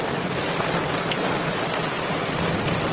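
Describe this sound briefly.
Heavy rain drumming on a vehicle's roof and glass, heard from inside the cabin, with scattered sharp ticks of drops striking and a low steady hum underneath.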